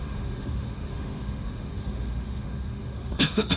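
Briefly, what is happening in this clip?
Steady low rumble of a Thameslink electric multiple-unit train running, heard from inside the carriage.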